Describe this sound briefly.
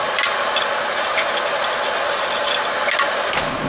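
Scattered sharp metal clicks and taps as channel-lock pliers grip and turn a steel tool-post bolt out of a mini lathe's compound slide, over a steady hiss.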